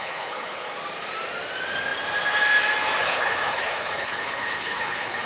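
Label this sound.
jet engine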